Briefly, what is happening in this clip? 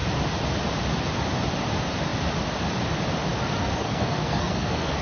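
Tortum Waterfall pouring down a high rock face: a loud, steady rush of falling water.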